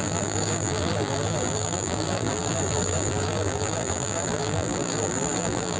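Insects chirring in a steady high trill that pauses and resumes, over a low background hum; a few low bumps near the end.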